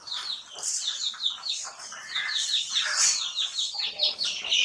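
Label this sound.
chicken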